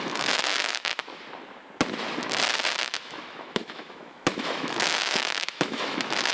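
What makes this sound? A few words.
fireworks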